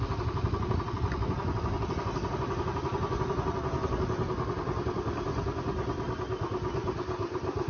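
Motorcycle engine running as the bike is ridden, an even pulsing beat, getting louder and more thumping near the end.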